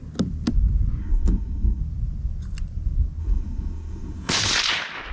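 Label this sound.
rifle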